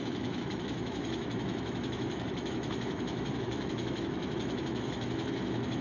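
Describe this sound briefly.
Steady background hum and hiss, like a running motor or fan, unchanged throughout.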